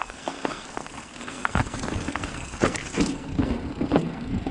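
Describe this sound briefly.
Mountain bike being ridden over a rough trail: tyres on dirt with the bike rattling and clattering.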